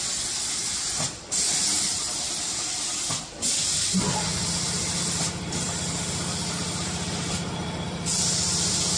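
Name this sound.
spray gun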